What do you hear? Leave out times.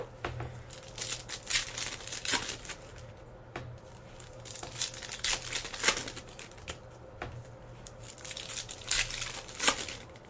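Trading-card pack wrappers being torn open and crinkled in irregular bursts.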